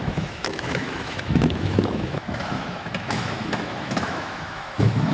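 Inline skate wheels rolling on a wooden skate bowl, with several sharp clacks as the skates strike the ramp and coping during a grind attempt.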